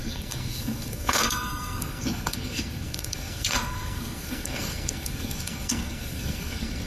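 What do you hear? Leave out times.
Stainless steel bowls and a plate knocking together as they are handled, about four sharp clinks, two of them ringing briefly.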